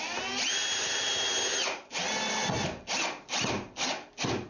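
Power drill spinning up with a rising whine, running steadily for about a second and stopping, then run in a quick string of short trigger bursts as it drives in a screw.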